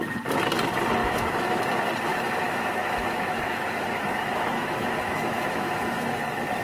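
Thermomix motor running steadily, its blade spinning and mixing butter with chopped garlic in the bowl; a few light knocks at the start before the steady running settles in about half a second in.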